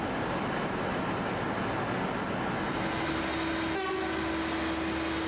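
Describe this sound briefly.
Train running at a station platform: a steady mechanical drone.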